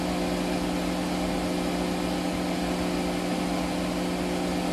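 Steady electrical hum with a few held tones over an even hiss, unchanging throughout: the background of a workbench with instruments running.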